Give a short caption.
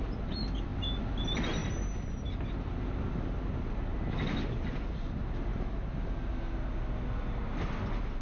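A bus driving along, heard from the driver's seat: a steady low engine and road rumble with occasional sharp knocks and rattles, and a faint whine that slides up and down in pitch.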